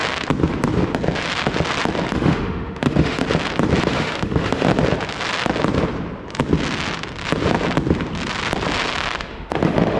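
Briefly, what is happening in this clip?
Professional fireworks display: aerial shells launching and bursting in quick succession, a dense, unbroken run of bangs that swells and eases in waves.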